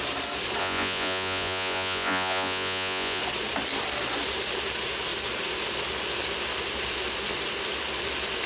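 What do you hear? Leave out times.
Ground beef, onion and bell pepper sizzling steadily in an Instant Pot on sauté.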